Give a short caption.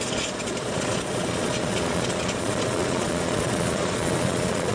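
Jeep 3.7-litre V6 idling with a steady hiss of air being drawn in at a leaking O-ring in the EGR tube. This is a vacuum leak that raises the idle speed. Water is trickling over the leaking joint.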